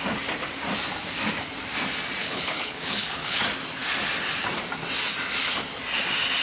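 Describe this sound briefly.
Small industrial tank steam locomotive working a slow shunt.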